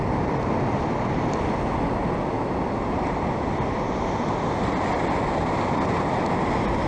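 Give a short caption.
Ocean surf breaking and washing up a sandy beach.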